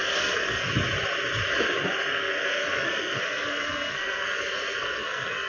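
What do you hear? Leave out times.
Kobelco SK200 crawler excavator's diesel engine running steadily under load as it digs and swings.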